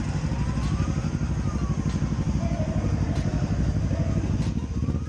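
Motorcycle engines running in slow, dense traffic: a steady, rapid low putter, with a higher engine note that rises and falls twice as throttles are opened and closed.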